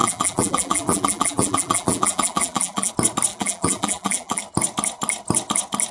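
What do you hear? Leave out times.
Scale model of Carl Benz's 1885 single-cylinder engine running steadily.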